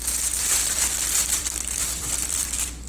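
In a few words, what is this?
plastic packaging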